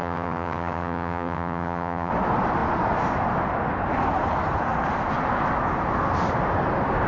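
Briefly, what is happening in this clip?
Steady rush of road traffic.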